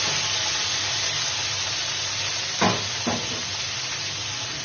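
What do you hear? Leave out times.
Cubed brinjal and raw plantain frying in a metal kadai, with a steady sizzle.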